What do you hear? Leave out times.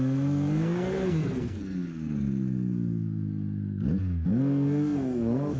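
Arctic Cat mountain snowmobile engine revving up and down without a break as the sled ploughs through deep powder.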